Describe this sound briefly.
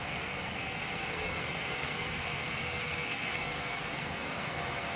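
Steady mechanical noise of a train running in a covered station.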